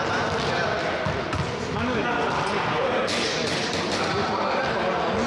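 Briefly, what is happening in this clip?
Small juggling balls bouncing sharply off a sports-hall floor and being caught.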